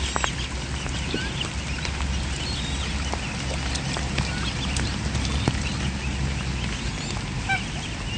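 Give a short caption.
Mute swan cygnets peeping: many short, high calls scattered throughout as the brood feeds at the water's edge, with a few small ticks among them.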